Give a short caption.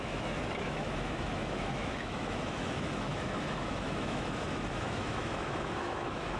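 Fishing boat's diesel engine running loudly and steadily.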